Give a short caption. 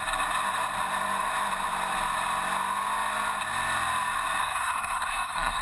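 Winged dirt-track modified race car's engine running loudly and steadily, heard from inside the open cockpit together with the rush of wind.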